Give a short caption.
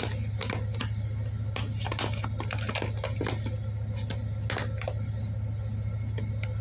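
Irregular plastic clicks and taps as the parts of a white plastic handpiece are handled and pressed together, over a low steady hum.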